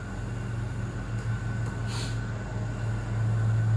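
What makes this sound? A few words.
hum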